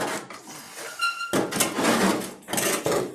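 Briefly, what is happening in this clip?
The old steel quarter panel of a 1957 Chevy being wrenched off the car body at its drilled-out spot welds: irregular scraping, creaking and clanking of sheet metal.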